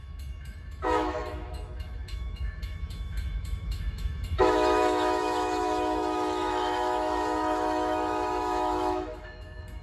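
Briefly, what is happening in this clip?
Norfolk Southern freight diesel locomotive sounding its multi-chime air horn.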